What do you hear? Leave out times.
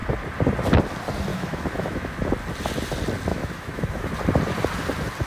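Wind buffeting a phone microphone from a moving car, over a steady rush of road noise.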